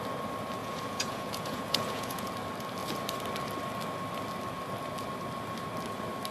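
Hairdryer blowing air into a coal forge fire: a steady rushing hiss with a thin, steady whine. A few sharp clicks stand out near the start, about half a second in and about one and a half seconds in.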